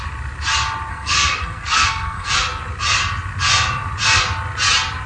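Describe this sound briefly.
Jersey cow being milked by hand.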